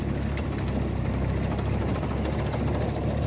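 Fordson Dexta tractor's engine running steadily at a constant speed.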